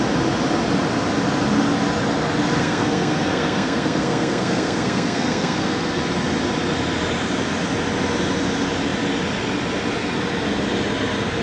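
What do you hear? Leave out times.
EH200 electric locomotive hauling a train of tank wagons slowly along an elevated track, running with a steady rumble and a faint steady whine. The locomotive is slowing under dynamic braking, and the sound eases off gradually.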